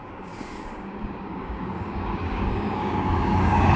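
LNER Azuma high-speed train approaching along the track. Its running noise grows steadily louder and reaches full strength near the end.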